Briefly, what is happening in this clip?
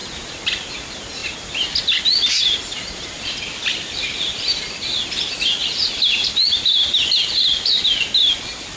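Dawn chorus of several songbirds: dense, rapid high-pitched chirping and twittering that comes in waves with short lulls, over a faint steady hiss.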